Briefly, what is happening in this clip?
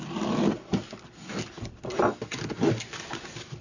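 Packaging being handled: a cardboard box opened and packing wrap rustling and crinkling in irregular bursts, with scattered clicks of plastic mounting parts, as a camera wall-mount bracket is unpacked.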